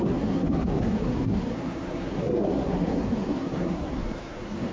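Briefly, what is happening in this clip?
Thunderstorm: steady rain with rolling thunder.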